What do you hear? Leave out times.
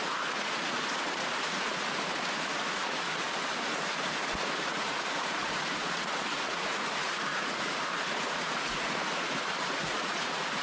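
Heavy rain falling steadily.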